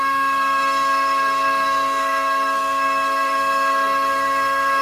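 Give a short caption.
Outdoor warning siren sounding a steady alert: a loud chord of several tones held at constant pitch, with no rise or fall.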